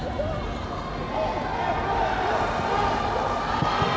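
Football stadium ambience from a thin crowd, with faint distant shouting voices. A single thud near the end is the ball being struck for a shot on goal.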